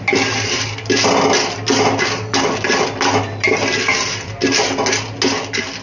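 A metal spoon stirring and scraping buttered popcorn kernels around the bottom of an aluminium pressure cooker in repeated irregular strokes, the kernels being fried in butter before the lid goes on to pop them.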